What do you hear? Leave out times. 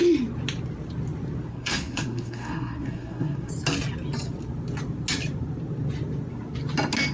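Metal cooking utensils clinking and scraping against a stainless steel skillet as a shrimp stir-fry is stirred.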